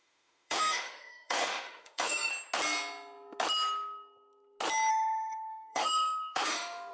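Semi-automatic pistol fired eight times, about a second apart, with light target handloads, each shot followed by the ring of a struck steel plate target. The rings hang on and overlap, and the last one fades out slowly.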